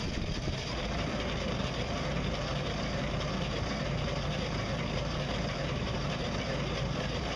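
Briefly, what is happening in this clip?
Homemade solar pedal boat under way: a steady rush of water and wake with a low, even hum from the boat's drive.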